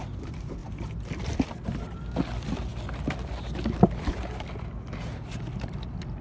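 Footsteps on concrete with scattered light clicks and knocks, as of something being carried and handled.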